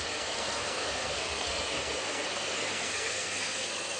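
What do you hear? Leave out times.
Hand-held hair dryer blowing steadily on a wet dog's coat.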